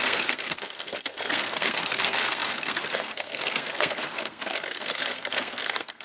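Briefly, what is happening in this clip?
Packing paper crinkling and rustling as it is unwrapped from an item by hand, a dense run of crackles throughout.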